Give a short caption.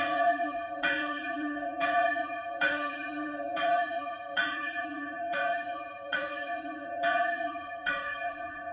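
A single church bell swinging in its frame, its clapper striking over and over with a ringing tone that carries on between blows.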